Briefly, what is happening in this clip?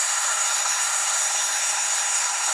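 Metal lathe running steadily as it turns a welded steel riser block, a thin, even whine of several held tones with no low rumble.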